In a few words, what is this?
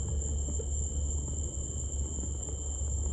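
crickets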